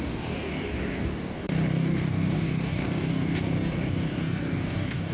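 Steady low motor hum, stepping up suddenly in level about one and a half seconds in, with a few faint clicks.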